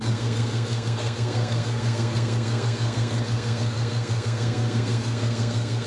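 TIG welder arc running on a steel camber correction bracket being welded to a BMW E30 rear subframe: a steady electrical hum with a constant hiss, pulsing several times a second. It starts suddenly at the cut and runs on evenly.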